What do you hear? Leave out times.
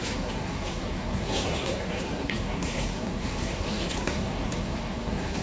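Eating by hand: scattered wet clicks and squishes of fingers mixing rice with mashed potato and masoor dal on a steel plate, with the wet smacks of chewing.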